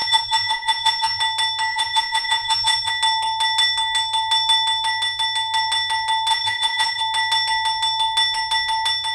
Sound effects > Other
Glass applause 24
applause, cling, clinging, FR-AV2, glass, individual, indoor, NT5, person, Rode, single, solo-crowd, stemware, Tascam, wine-glass, XY